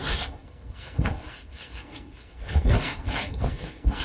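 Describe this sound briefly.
Paper towel rustling and crinkling in short irregular scrunches as hands are wiped dry with it.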